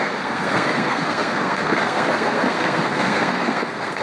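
Countless distant fireworks and firecrackers going off across a city at once, their pops merging into a steady, dense crackling din with sharper cracks scattered through it.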